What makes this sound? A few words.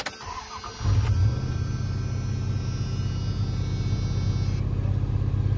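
truck engine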